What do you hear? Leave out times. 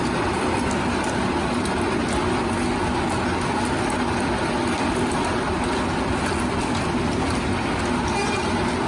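Steady city street background noise with no distinct events.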